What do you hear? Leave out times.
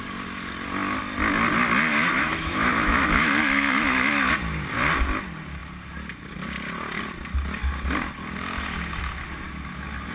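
Close, on-board sound of a 250 cc motocross bike's engine revving hard and easing off again and again as it is ridden around a dirt track, with wind noise on the microphone.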